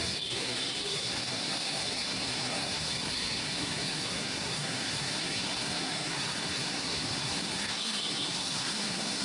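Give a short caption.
Street traffic: scooters and cars passing on a wet road, a steady wash of engine and tyre noise with a few short horn beeps.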